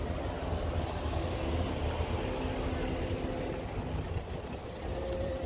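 Street traffic: car engines running close by over a steady low rumble.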